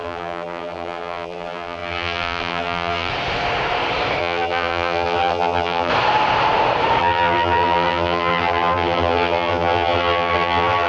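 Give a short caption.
Jet airliner's engines spooling up.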